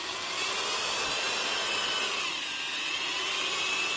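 Porter Cable 7514 half-inch drill running free with no load, its motor and triple-reduction gears whining; the pitch rises at first, dips a little past halfway and climbs again as the speed changes. The gears sound healthy.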